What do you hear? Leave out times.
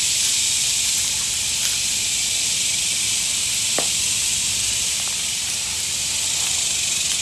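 Steady, even high hiss of an insect chorus.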